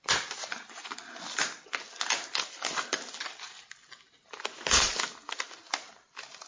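Clear plastic zip envelopes in a cash-budget binder crinkling and rustling as hands handle and stuff them, with scattered small clicks and one louder knock about four and a half seconds in.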